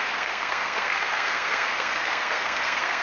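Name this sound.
audience applause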